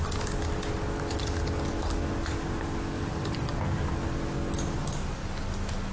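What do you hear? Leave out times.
Typing on a computer keyboard.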